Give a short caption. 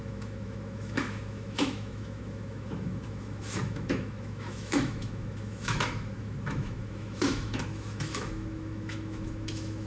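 Tarot cards being drawn and laid down one at a time on a table: an uneven series of sharp taps and card slaps, over a low steady hum.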